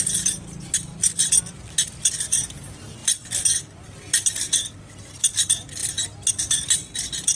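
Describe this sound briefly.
A knife striking sugarcane stalks again and again as they are peeled and chopped into pieces.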